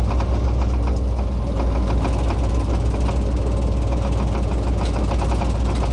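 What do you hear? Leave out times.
R123 diesel-electric locomotive engine running steadily: a deep hum with a fast, even rattle on top.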